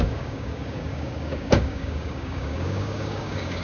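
Two car doors slammed shut about a second and a half apart, the second louder, over a car's steady low running rumble.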